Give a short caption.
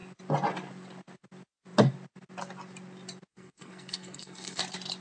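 Trading cards being handled, with scattered light clicks and taps as cards are flicked and set down.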